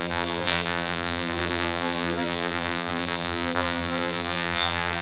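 Small birds calling in the trees: several short, high chirps in the first half and one longer, drawn-out high call midway, over a low murmur of people on the path.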